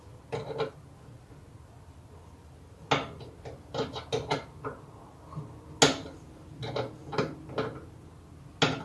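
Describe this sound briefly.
Short metallic clicks, clinks and scrapes of a small hand tool working the hose clamp on a tractor's fuel-line fitting, as a new fuel hose is fitted and tightened. They come in irregular bursts with short pauses between them.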